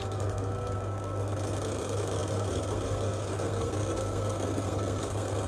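Wall-climbing robot's suction fan motor running steadily with a hum and hiss, holding the robot against a door; it gets louder about one and a half seconds in.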